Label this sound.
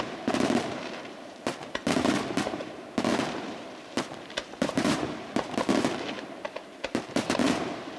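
fireworks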